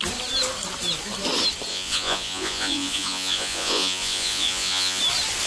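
Chickens clucking, with small birds chirping throughout. Two short rustling noises come about one and a half and three and a half seconds in.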